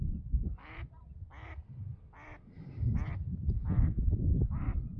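A duck quacking, a run of about six evenly spaced quacks, over a low rumble.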